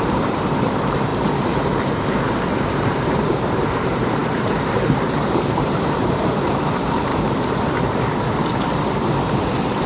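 Steady rushing of a small creek's water, a constant even noise without a break.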